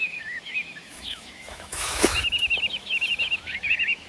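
A songbird singing: a series of quick, repeated looping high notes that grow denser in the second half. A couple of brief rustles come about halfway through.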